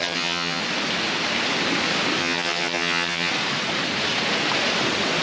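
Steady, even rushing of surf and wind along the shore.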